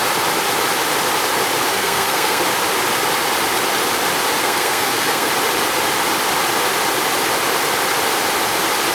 觀音瀑布, 埔里鎮蜈蚣里, Taiwan - There are waterfalls in the distance
waterfall, There are waterfalls in the distance
Zoom H2n MS+ XY